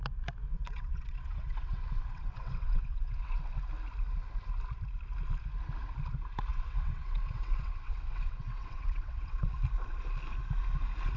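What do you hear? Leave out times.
Muffled water sound with a constant low rumble, as picked up by a camera under water.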